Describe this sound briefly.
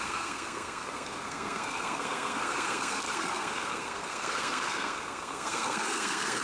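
Ocean surf washing onto a beach.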